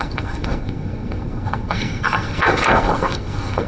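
Pages of a paperback picture book being handled and turned: a light tap, then paper rustling and scraping about two seconds in.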